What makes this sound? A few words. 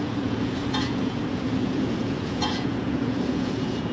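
griddle utensils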